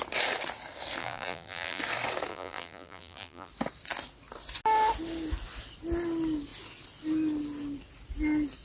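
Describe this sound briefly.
Weeds being pulled up by hand from dry, stony soil.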